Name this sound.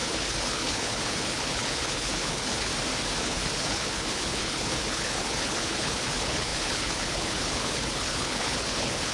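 waterfall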